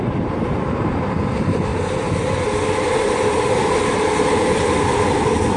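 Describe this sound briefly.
Vancouver SkyTrain Expo Line train running along the elevated concrete guideway, a whine at two steady pitches over running noise.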